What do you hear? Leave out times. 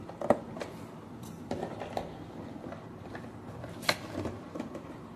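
Toy car multipack packaging being handled and opened by hand: faint scattered clicks and rustles.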